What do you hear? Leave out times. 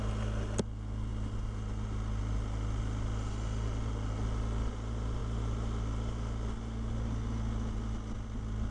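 BMW R 1250 GS HP boxer-twin motorcycle engine running at a steady cruise under wind and road noise, heard from the riding bike. Late on, the engine pitch swings up and down several times as the bike works through a bend.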